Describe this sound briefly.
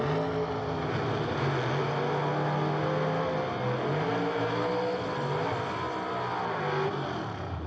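Vintage gasser drag cars' V8 engines revving hard at the starting line.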